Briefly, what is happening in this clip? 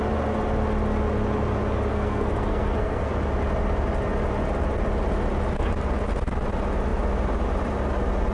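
Volvo B7TL double-decker bus running at a steady speed, heard from inside the passenger saloon: a constant low drone of engine and road with a steady whine, the bus's 'hoover', that sinks slowly in pitch.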